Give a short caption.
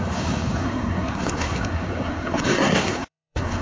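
A hen makes low, soft clucking and murmuring sounds.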